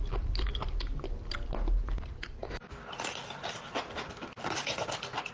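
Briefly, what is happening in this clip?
Close-miked chewing of crunchy jellyfish: a stream of sharp crackling clicks over a low hum.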